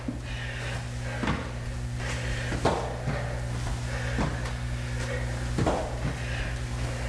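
A steady low hum, with irregular soft thumps and taps of shoes and knees landing on foam floor mats as two people step back into crossover lunges, about one every second.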